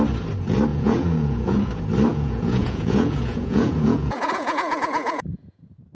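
A car engine revving up and down over and over. About four and a half seconds in it gives way to a brief, higher warbling sound, and it is near quiet for the last second.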